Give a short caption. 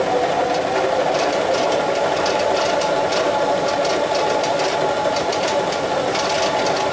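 Cassette mechanism of a Sears SR 2100 series boombox fast-forwarding a tape: a steady motor whir with faint ticking.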